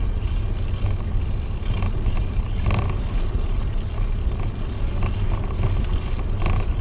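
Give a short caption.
Wind buffeting the microphone during a bicycle ride: a steady low rumble, with a few short knocks scattered through.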